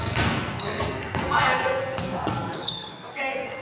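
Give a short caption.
Basketball game in a large gym: players shouting and calling to each other, with a basketball bouncing on the wooden floor, all echoing in the hall.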